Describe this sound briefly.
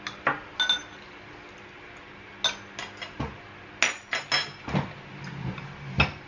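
Metal spoon and chopsticks clinking and tapping against small ceramic side-dish bowls during a meal.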